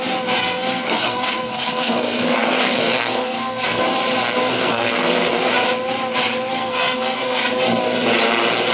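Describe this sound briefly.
JR Forza 450 electric RC helicopter in flight in idle-up 2 mode, its 3,500 kV brushless motor and rotor head making a steady high whine and buzz that wavers slightly in pitch as it manoeuvres.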